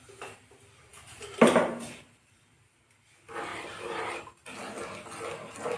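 One short, loud bark-like cry about one and a half seconds in. From about three and a half seconds on, a wooden spatula stirs palm juice and sugar in a nonstick pan, scraping in repeated strokes.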